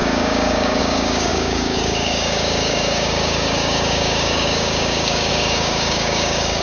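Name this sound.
lawn mower engine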